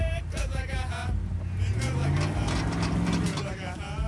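1997 Ford Expedition's V8 engine revving up under load about two seconds in, the pitch rising, as the tyres spin and throw dirt climbing a bank. A singing voice is heard in the first second.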